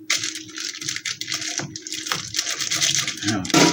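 Plastic bag of baby carrots crinkling and tearing as a large kitchen knife cuts it open on a cutting board, with louder rustling near the end as the bag is pulled open.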